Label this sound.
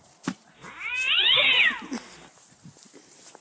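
cat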